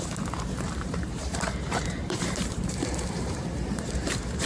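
Homemade glue-and-shaving-cream slime being stretched and squeezed in the hands: faint sticky squishing with two short sharp clicks a couple of seconds in.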